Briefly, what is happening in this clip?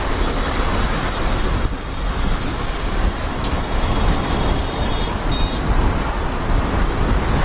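Loud, steady rush of wind and road traffic noise picked up from a moving electric bike.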